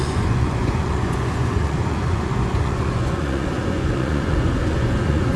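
Steady low rumble of a car driving on a rough village road, heard from inside the cabin, with a tractor running just ahead.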